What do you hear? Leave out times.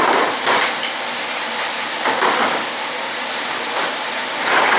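Sharp knocks and cracks as the rudder of a model jet is pried and worked apart with a hand tool, coming in irregular clusters.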